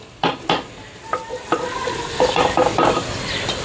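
Metal ladle scraping and knocking against an earthen clay cooking pot while stirring potatoes and green beans frying in masala, over a faint frying sizzle. The knocks come irregularly, with two sharper ones in the second half.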